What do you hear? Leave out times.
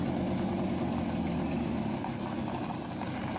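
Truck engine running at a steady idle, with slight rises and falls in pitch.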